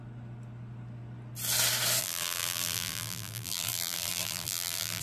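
Hot oil poured from a frying pan onto raw chopped vegetables and mashed saltfish, sizzling loudly from about a second in and swelling and easing in waves as the oil hits.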